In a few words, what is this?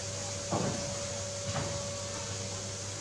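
machine hum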